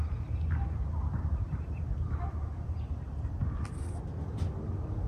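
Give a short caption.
Outdoor ambience: faint, scattered bird chirps over a steady low rumble of wind on the microphone.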